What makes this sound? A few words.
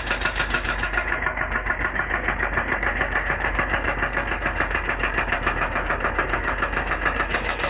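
diesel engine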